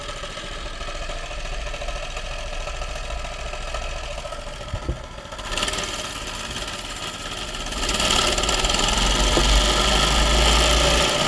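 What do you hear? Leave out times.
Mini bike's small engine idling.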